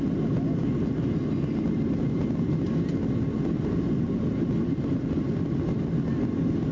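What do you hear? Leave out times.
Jet engines of a Boeing 737 heard from inside the passenger cabin, running at steady power with the airliner still on the ground: a deep, even rumble with a faint steady whine above it.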